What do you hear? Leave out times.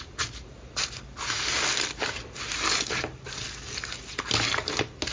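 Slime being handled by hand.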